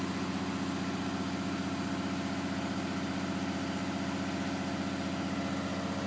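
Air-cooled six-cylinder Deutz diesel of a 1977 Magirus-Deutz FM 170D11 FA fire truck running at a steady speed, driving its built-in centrifugal fire pump, which is feeding a hose at about 10 bar.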